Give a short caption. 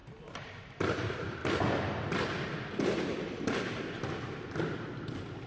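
Jumping stilts (powerbocks) landing again and again on a hard sports-hall floor.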